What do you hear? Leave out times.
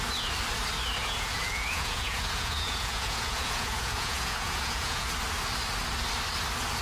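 Steady hiss of rain and hail falling on wet pavement.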